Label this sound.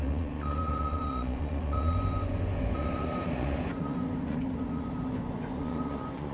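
backup alarm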